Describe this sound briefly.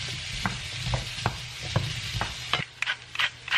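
Diced potatoes and bacon sizzling in a stainless steel frying pan while being stirred.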